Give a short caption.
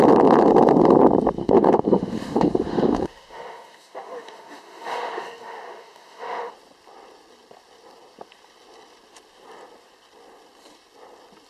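People's voices talking.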